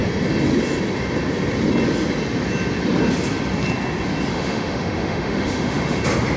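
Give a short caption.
Freight train of hopper cars rolling past a grade crossing: a steady rumble of wheels on rail with a thin, steady high-pitched ring above it. Gusty wind buffets the phone's microphone, swelling and easing.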